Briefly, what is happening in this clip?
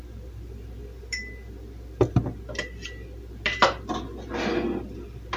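Metal ladle clinking and scraping against a stainless steel jam pot and a canning funnel as hot jam is ladled into glass canning jars, with a few sharp clinks.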